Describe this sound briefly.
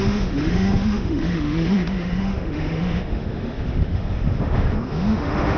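Dirt bike engine revving, its pitch repeatedly rising and falling as the rider works the throttle.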